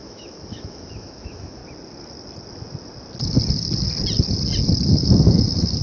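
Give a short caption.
A steady, high-pitched insect buzz.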